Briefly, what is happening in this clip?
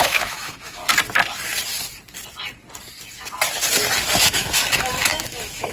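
Paper pages and card inserts of a handmade junk journal being turned and handled: irregular paper rustling and swishing with the odd sharp tap of card.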